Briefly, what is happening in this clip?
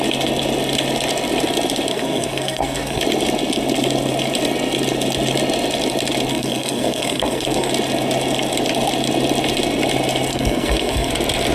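Steady, muffled underwater noise heard through a GoPro's waterproof housing, with a low steady hum that swells and fades.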